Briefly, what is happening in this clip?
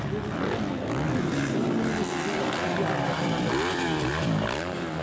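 Motocross bike engines revving hard and dropping back as riders accelerate, shift and back off around the dirt track, the pitch rising and falling over and over.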